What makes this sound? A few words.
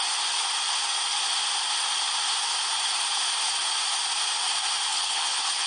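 compressed air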